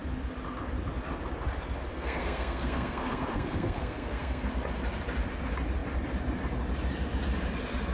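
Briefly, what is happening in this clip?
Train running past on nearby rails.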